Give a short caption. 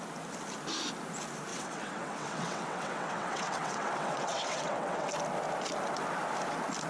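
Dry split kindling, wood shavings and bark being handled and laid into a stone fire pit.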